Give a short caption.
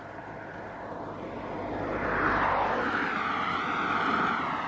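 An SUV driving past close by on an asphalt road.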